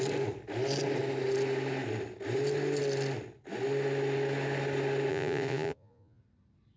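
Electric stick blender whirring as it blends yogurt, milk and sugar into lassi, run in several stretches with short breaks, then cut off about five and a half seconds in.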